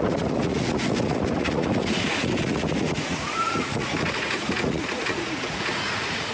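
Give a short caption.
Wind rushing over the microphone on the upper deck of a moving sightseeing bus, with street traffic underneath.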